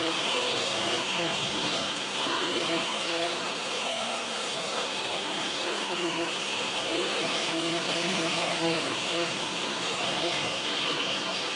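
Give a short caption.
Numatic Henry canister vacuum running with a battery-powered EBK360 DC electric power nozzle attached, being pushed over carpet: a steady motor hum with a whine on top that wavers slightly as the nozzle moves.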